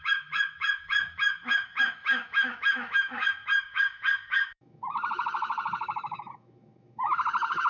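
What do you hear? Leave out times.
A string of different bird and animal calls.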